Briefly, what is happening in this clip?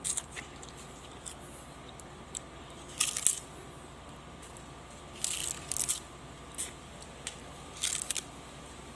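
Raw sugarcane stalk being bitten, torn and chewed.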